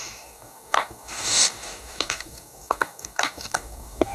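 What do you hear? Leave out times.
Silicone pop-it fidget toy being pressed, its bubbles popping with about fifteen sharp, irregularly spaced clicks.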